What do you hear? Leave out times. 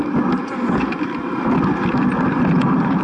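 Steady wind rush and rumble on an action camera carried down a rough forest trail, with frequent small knocks and rattles from the ride over bumps.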